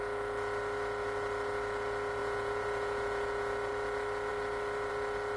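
Steady electrical hum made of several constant tones, unchanging throughout, with no other sound.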